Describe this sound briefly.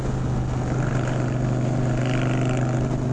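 V-twin motorcycle engine and exhaust running steadily at a constant cruising speed, heard from the rider's own bike, with wind and road noise underneath.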